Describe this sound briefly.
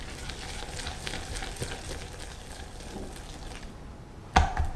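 Balloon whisk stirring sifted flour into creamed butter in a glass bowl, a soft crackly scratching.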